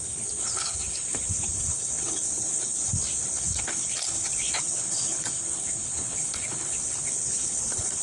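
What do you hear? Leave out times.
Insects droning steadily in a high-pitched band, with scattered short sharp clicks and smacks from eating crispy pork and rice by hand.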